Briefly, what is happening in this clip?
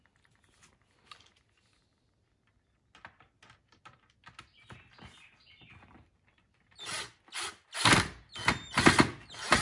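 Cordless driver running a #8 self-drilling sheet-metal screw into a plastic hubcap to fasten a PVC connector. Quiet handling clicks come first.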